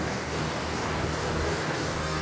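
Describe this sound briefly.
Boat engine running under way, a steady low hum over the loud rush of water along the hull.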